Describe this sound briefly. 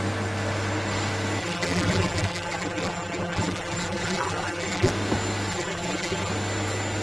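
Canister vacuum cleaner running steadily, its wand and floor nozzle worked over a wooden floor, with a few brief knocks along the way.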